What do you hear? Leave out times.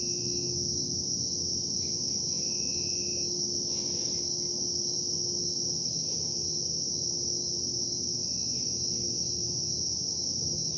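Continuous low hum of industrial production machinery with a steady droning tone, under a constant high-pitched shrill; faint higher tones come and go several times.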